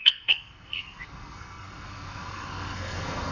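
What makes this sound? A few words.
birds, car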